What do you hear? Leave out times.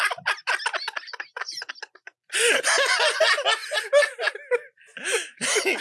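Several people laughing hard in rapid bursts.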